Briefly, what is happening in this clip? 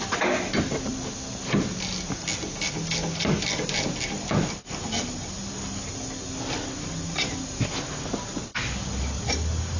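Irregular metal clicks and clinks of a 13 mm wrench working the two rear brake caliper bolts loose, over a steady hiss.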